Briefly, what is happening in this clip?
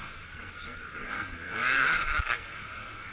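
KTM 200 EXC two-stroke single-cylinder dirt-bike engine revving up and down through the gears as the bike is ridden hard over a motocross track, with a steady wind rumble on the helmet-camera microphone.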